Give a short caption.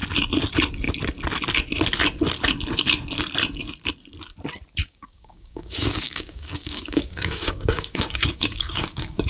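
Close-miked chewing of spicy braised lobster tail meat coated in sauce: a dense, continuous run of small mouth clicks and eating noises.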